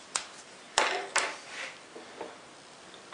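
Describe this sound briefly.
Sharp clicks and knocks of metal being handled on a steel machine table.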